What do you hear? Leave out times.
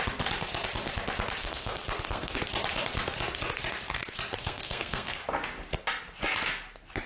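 A tarot deck being shuffled by hand.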